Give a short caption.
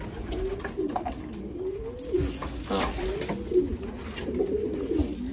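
Racing pigeons cooing in the loft, many overlapping coos going on continually, with a few faint clicks scattered through.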